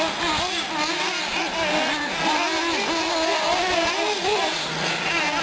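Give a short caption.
Several nitro-powered 1/8-scale RC trucks and buggies racing: their small two-stroke glow engines buzz and rev, the pitches of different cars rising and falling and overlapping as they accelerate and brake around the track.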